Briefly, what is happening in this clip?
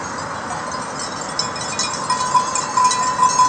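Sheep bells clinking and ringing over the rush of a mountain stream.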